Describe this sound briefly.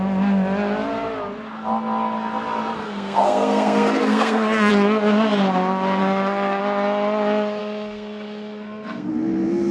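Race-prepared Mazda MX-5 roadsters driven hard on a hillclimb, their engines revving up and dropping in pitch with each gear change and bend.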